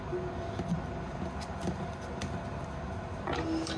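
Tarot cards being handled on a wooden table: a few soft, scattered clicks and taps as cards are picked up and set down, with a louder one near the end.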